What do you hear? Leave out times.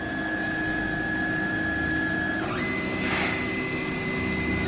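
Stepper motors of a CNC hot-wire foam cutter whining as the machine cuts foam.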